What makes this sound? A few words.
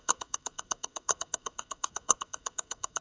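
watch movement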